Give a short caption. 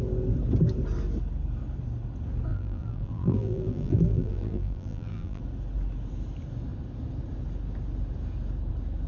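Low vehicle rumble heard from inside a car in traffic.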